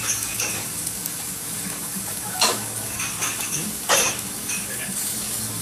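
Tableware clinking during a meal: a few sharp clicks of dishes and utensils, the loudest about two and three and a half seconds in, over a steady low hum.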